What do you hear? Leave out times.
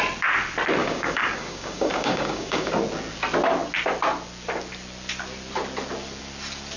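Pool balls and cue clacking and knocking on a pool table in two clusters of sharp hits.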